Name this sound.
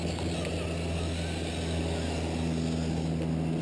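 RC crawler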